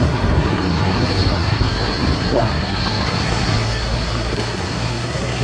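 Steady rumble of road traffic passing close by.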